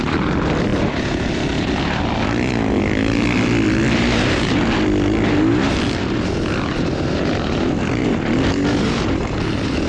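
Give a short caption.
KTM 450 single-cylinder four-stroke dirt bike engine running hard, its revs rising and falling repeatedly, with wind rushing over the microphone.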